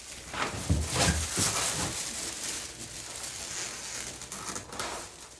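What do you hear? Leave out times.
Thin mylar emergency-blanket film crinkling and rustling as it is handled, laid down and smoothed flat by hand onto a panel, in uneven bursts.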